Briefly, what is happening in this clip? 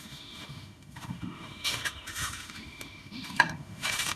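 Crumpled paper lining a stainless steel bowl rustling in bursts as fries are picked out of it, with a few sharp clinks against the metal bowl.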